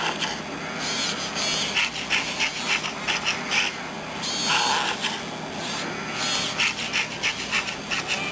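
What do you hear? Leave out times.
Pleo robotic dinosaur toy biting and tugging on its plastic leaf.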